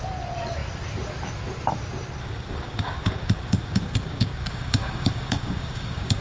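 Stone pestle pounding peeled ginger on a flat stone grinding slab (shil-nora), crushing it. One knock a little under two seconds in, then steady strokes about three a second from about three seconds in.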